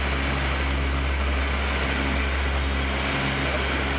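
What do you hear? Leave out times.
Four Allison 501 turboprop engines of a Lockheed L-188 Electra, heard from the cockpit in the climb after takeoff. A steady, loud, deep propeller drone with a slow throbbing beat, over a high turbine whine.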